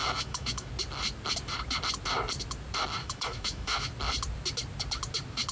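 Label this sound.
hand tools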